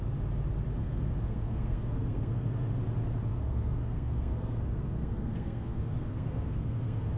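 Scania P280 truck's diesel engine running steadily at cruising speed, with tyre and road noise, heard inside the cab as a constant low hum.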